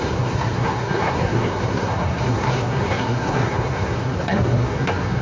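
Shallots, garlic and saté powder sizzling in oil in a pot, stirred with a wooden spatula, over a steady low hum. Two sharp knocks about four seconds in.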